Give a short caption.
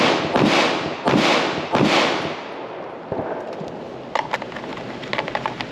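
Shot-timer beep, two sharp clicks.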